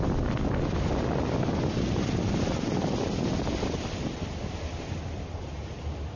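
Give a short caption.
Wind buffeting the microphone and water rushing past a speedboat under way, over the steady low drone of its engine.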